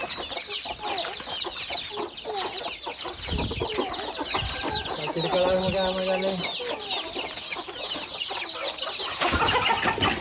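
A flock of country chickens clucking while chicks peep in a constant stream of short high chirps. From about three-quarters of the way in, the clucking grows louder and busier as the birds are chased for catching.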